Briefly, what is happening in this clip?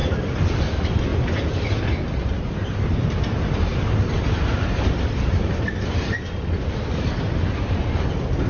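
Freight train of containers on flat wagons and covered wagons rolling past close by: a steady rumble and rattle of wheels and wagons, with scattered clicks of wheels over the rail joints.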